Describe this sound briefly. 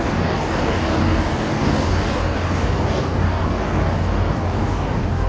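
Steady urban outdoor background of distant road traffic: a continuous low rumble and hiss with no distinct events.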